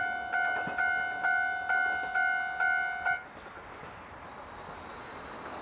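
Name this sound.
level crossing bell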